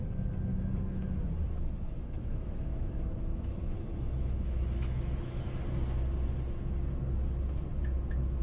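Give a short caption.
Volvo B9R coach's diesel engine and road noise heard from the driver's seat at cruising speed: a steady low rumble with a faint engine tone that drifts slightly in pitch.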